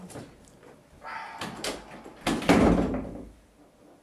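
A door is handled and then slammed shut about two and a half seconds in, a single loud bang that dies away over most of a second. Smaller knocks and rattling come before it.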